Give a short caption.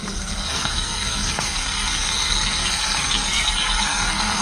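Open-country ambience.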